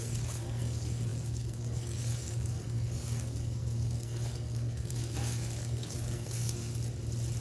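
A steady low hum, with faint, irregular scraping as a butter knife digs nut butter out of a jar.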